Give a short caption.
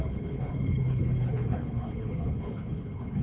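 SMRT C751B (Kawasaki–Nippon Sharyo) metro train running along the elevated line, heard from inside the carriage: rumbling wheels on rail under a low motor hum that steps down in pitch as the train slows, with a thin steady high whine above.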